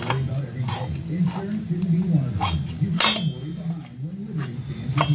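Metal clicks and clinks from a Huztl MS660 clone's big-bore cylinder and piston as the crankshaft is turned by hand. The loudest is a ringing clink a little past halfway, typical of the piston knocking against the top of the cylinder because the cylinder will not seat on the crankcase.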